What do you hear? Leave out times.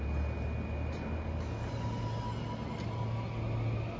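SEPTA Silverliner V electric multiple-unit train running at the station platform: a steady low rumble and hum.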